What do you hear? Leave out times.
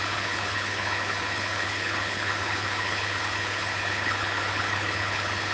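Myford Super 7 lathe running steadily with a constant low hum, its spindle turning a 1018 carbon steel acme leadscrew while the tool takes light cuts.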